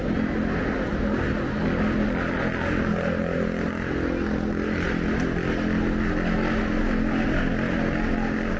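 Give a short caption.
Night-time city street noise dominated by a motor vehicle engine running with a steady low hum.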